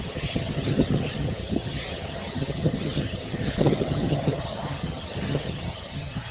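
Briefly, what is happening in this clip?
Cessna Citation business jet's turbofan engines whining at idle on the ramp.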